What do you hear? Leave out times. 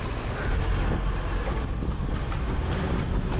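Wind buffeting the microphone of a camera on a moving bicycle, a gusty low rumble over the hiss of tyres on a wet road.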